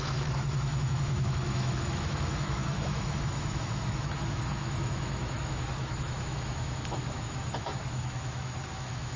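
Steady high-pitched drone of insects, with a low steady rush underneath and a few faint clicks in the second half.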